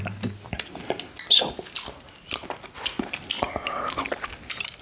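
Tongue licking buckwheat honey off a small glass plate: a run of close wet smacks, clicks and lip sounds. A brief low hum comes near the start.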